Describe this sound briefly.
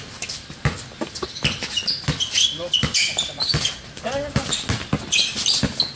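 A basketball bouncing on a hard outdoor court as it is dribbled.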